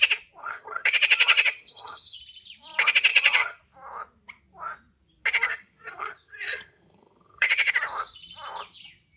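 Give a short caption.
Frogs calling at a pond.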